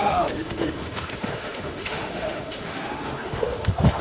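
Footsteps of a group of people jogging on a paved path, with a voice briefly at the start and faint chatter under the footfalls.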